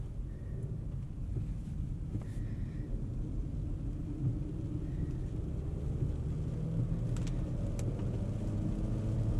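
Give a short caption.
Cabin sound of a 2024 Volvo XC40 B3's four-cylinder petrol engine pulling away.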